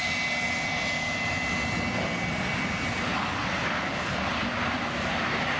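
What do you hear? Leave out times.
Boeing 737-800 airliner's jet engines on final approach and landing: a steady whine over a low hum.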